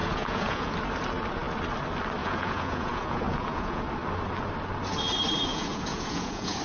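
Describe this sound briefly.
Sonalika DI 47 RX tractor's diesel engine running steadily as it pulls a trailer past on the road, swelling louder as it passes.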